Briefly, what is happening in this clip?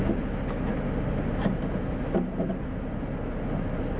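Steady rumble and hiss of a car idling, heard inside the cabin, with a few light knocks.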